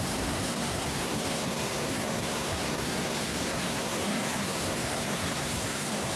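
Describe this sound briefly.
Steady rushing of a small waterfall and its stream, running full with spring water.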